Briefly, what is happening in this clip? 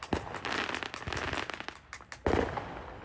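Aerial fireworks going off in quick succession: many sharp bangs of shells bursting, with crackling in between.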